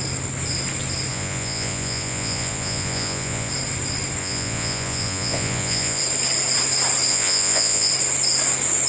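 Crickets chirping: one steady high trill and another pulsing chirp about three times a second, over a faint low steady hum.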